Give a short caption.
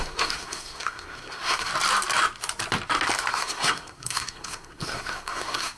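Foil trading-card packs (2018-19 Donruss Optic basketball) being handled, torn open and crinkled by hand, in irregular bursts of tearing and rustling.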